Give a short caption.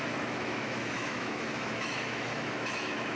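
Steady industrial machinery din of a railway locomotive repair shop, with a constant mechanical hum.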